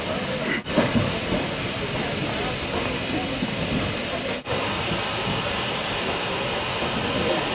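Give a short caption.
LMS Black Five 4-6-0 steam locomotive standing at a platform, steam hissing steadily from the engine.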